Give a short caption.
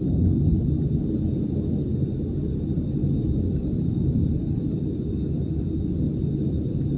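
Steady low rumble of a car driving on city streets, heard from inside the car: road and engine noise.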